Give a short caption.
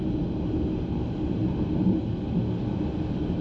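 Berlin S-Bahn class 481 electric train running along the track, heard on board as a steady rumble of wheels and running gear.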